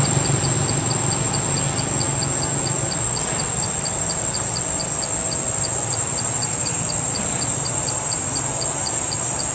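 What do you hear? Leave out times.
Chorus of forest insects such as crickets or cicadas.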